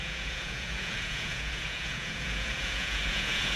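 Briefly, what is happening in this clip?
Steady noise of a moving vehicle.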